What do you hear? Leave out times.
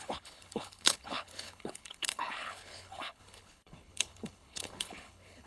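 Dry twigs and sticks snapping as they are broken by hand and piled on grass: a string of sharp irregular cracks.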